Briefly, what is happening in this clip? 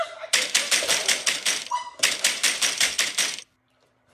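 Rapid knocking on a door.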